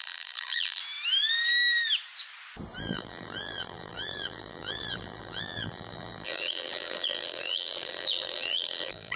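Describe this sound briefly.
Calls of several birds of prey edited back to back.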